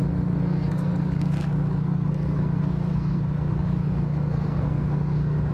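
A steady, unchanging low mechanical drone, like a motor or engine running continuously.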